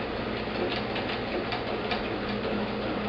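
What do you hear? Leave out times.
Soft, irregular ticking and clicking from the mechanism of a mechanical flapping-bird kinetic sculpture as its wings slowly beat, over a steady low hum.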